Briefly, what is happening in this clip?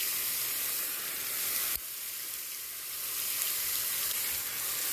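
Lake fountain throwing a tall jet of water, a steady hiss of spray falling onto the water's surface.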